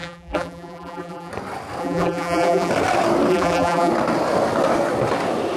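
Skateboard wheels rolling over rough pavement, the rolling noise growing louder from about one and a half seconds in, with several sharp clacks of the board hitting the ground.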